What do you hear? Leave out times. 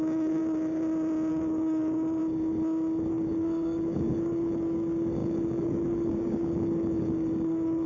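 Two-stroke glow engine and propeller of a .40-size RC trainer airplane running steadily in flight, heard from a camera mounted under the plane, with wind rushing over the microphone.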